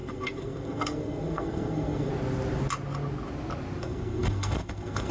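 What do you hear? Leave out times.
Scattered light clicks and knocks from an outboard's lower unit being handled and held up to the midsection for fitting, over a steady low hum.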